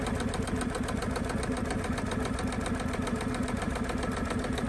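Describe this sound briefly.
Vintage stationary engines running in the open.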